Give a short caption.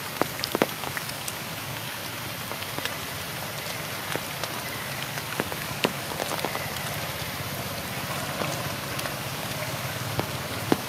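Steady rain: a constant hiss dotted with many sharp, separate drop hits.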